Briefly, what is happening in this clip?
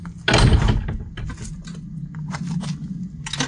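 Knocks, clicks and rattles of an old road bike being wheeled out over pavers and set against a wooden shed door. About four sharp knocks stand out.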